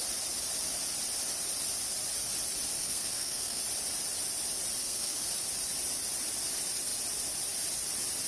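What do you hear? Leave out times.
Steady rush of a tall waterfall crashing into its rocky plunge pool, an even, unbroken noise.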